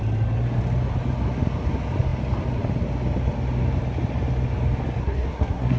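Kubota RTV utility vehicle driving across a field: a steady low engine hum under a dense, uneven noise from the ride.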